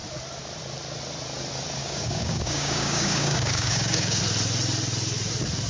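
A motor vehicle's engine running, a low steady drone that grows louder from about two seconds in and stays up.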